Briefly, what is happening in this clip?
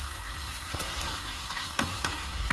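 Glaze being spread onto meatloaf in an aluminum foil pan on a gas grill.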